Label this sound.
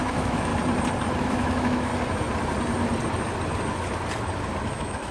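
aircraft engine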